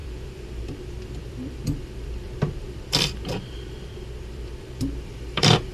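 Sharp clicks and taps of small metal fly-tying tools handled at the vise while the thread is whip-finished and trimmed: about half a dozen separate clicks over the last four seconds, the loudest near the end, over a low steady hum.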